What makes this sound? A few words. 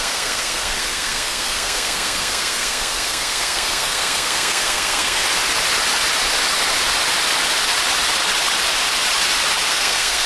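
running water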